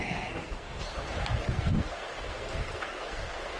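Shallow stream running over a gravel riffle, a steady rush of water, with a brief thump about one and a half seconds in.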